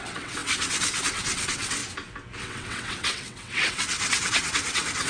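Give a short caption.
Quick back-and-forth rubbing strokes over a vinyl dash pad crack filled with super glue and baking soda, making a dry, scratchy hiss. The strokes run evenly.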